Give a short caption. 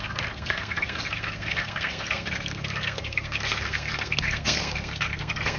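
Cooking oil heating in a large aluminium cooking pot over a wood fire: a dense, irregular spitting crackle, with a steady low hum underneath.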